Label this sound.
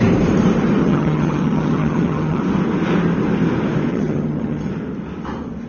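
door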